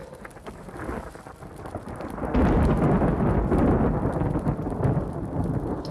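Thunder-like rumble that swells loudly about two and a half seconds in and holds.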